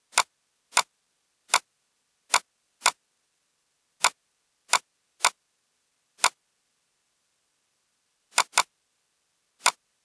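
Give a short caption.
Computer mouse clicking: about twenty single sharp clicks at irregular intervals.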